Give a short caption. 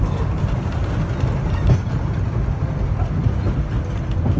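Ruston 165DS diesel shunter hauling goods wagons, a steady low rumble of engine and running gear heard from a wagon behind it.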